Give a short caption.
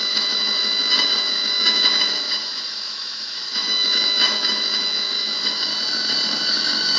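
Electrical interference heard through a home-built receiver's loudspeaker.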